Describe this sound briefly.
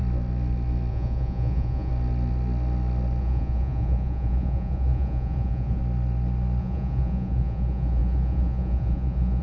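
HDX 2.6 hp two-stroke outboard motor running under way on an inflatable boat.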